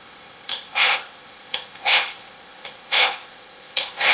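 Hand scraper ground from an old file cutting the cast-iron sole of a Stanley Bailey plane: four short scraping strokes about a second apart, some begun with a sharp tick. Each stroke shaves off a high spot marked with bluing, to bring the sole flat.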